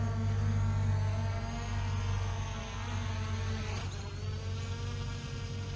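Quadcopter drone's propellers whining, the pitch wavering as it descends, then touching down about four seconds in. It keeps spinning steadily on the ground until the motors cut off at the end.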